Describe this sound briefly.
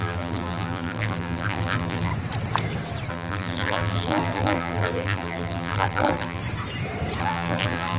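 Ducks quacking.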